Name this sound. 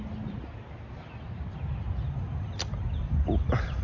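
wind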